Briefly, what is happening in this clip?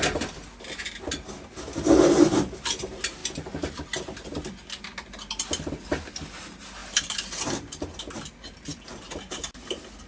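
Irregular rustling, scraping and small plastic clicks from hands handling a slim LED recessed light fixture, its junction box and wiring.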